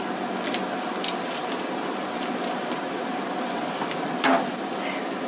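A single sharp wet slap about four seconds in as a raw chicken breast is dropped into an aluminium foil pan of dressing, with a few faint handling clicks before it.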